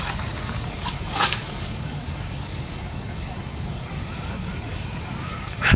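Steady high-pitched drone of insects in the trees. About five and a half seconds in there is one sudden loud thump, after which the drone drops away for a moment.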